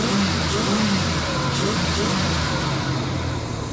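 1971 Oldsmobile Cutlass Supreme V8 with a freshly rebuilt Rochester Quadrajet four-barrel, blipped by hand at the throttle a few times in the first couple of seconds. It then settles back to idle without dieseling or stumbling, a sign the carburetor's fuel problem is sorted, though the cold engine idles a little rough.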